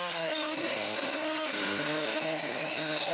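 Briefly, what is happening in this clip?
Two-stroke chainsaw with a long bar running at high revs while it cuts down into a wooden log.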